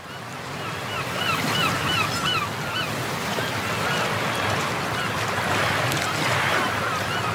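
Rushing white water of a fast rocky river, a steady hiss that fades in just after the start. About a second in, a quick run of high chirps repeats for around two seconds over the water.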